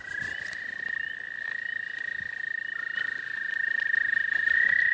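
Several toads trilling at once: long, steady, high trills at slightly different pitches overlapping, the chorus growing louder near the end. The uploader suspects eastern American toads.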